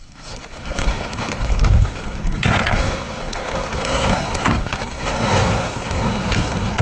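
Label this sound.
pick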